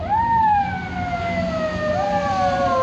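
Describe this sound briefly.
Young kittens mewing over and over, their cries overlapping, each call starting high and sliding down in pitch.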